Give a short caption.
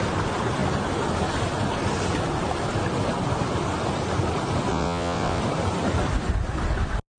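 Loud, steady rushing noise with a water-like character.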